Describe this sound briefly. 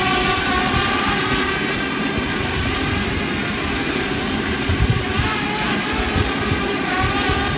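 Parrot Bebop quadcopter's four propeller motors whining as it hovers, the pitch wavering as it holds position, with wind gusting over the microphone.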